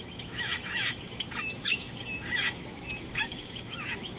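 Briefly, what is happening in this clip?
Many short bird chirps and calls, coming thick and fast, over a steady high-pitched insect drone.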